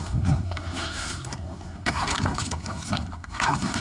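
Scattered light knocks, clicks and rustles of a plastic pickup door trim panel being handled and lined up against the door, in small clusters a little after the start, about two seconds in and near the end.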